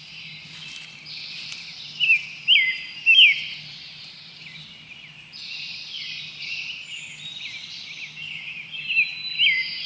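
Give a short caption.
Several songbirds singing and chirping in a dawn chorus.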